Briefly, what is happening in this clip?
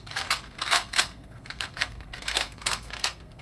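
A plastic 3x3 Rubik's cube being turned rapidly with one hand.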